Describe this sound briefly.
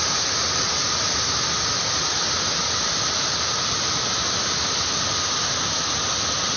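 Water released over a dam's concrete spillway, rushing down the face and churning over rocks at its foot: a steady rushing noise that does not let up.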